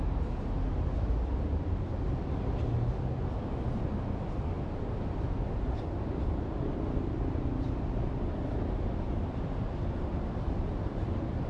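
Steady low rumble of city traffic noise, with no single event standing out.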